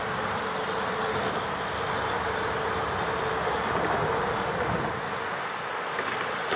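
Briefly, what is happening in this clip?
A truck engine and road traffic pass.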